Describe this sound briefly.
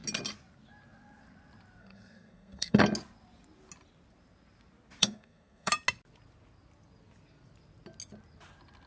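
Metal spoon and table knife clinking against a glass bowl while braised duck is stirred and cut apart, in sharp separate clinks at irregular intervals.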